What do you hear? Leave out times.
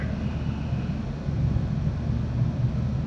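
A steady low rumble.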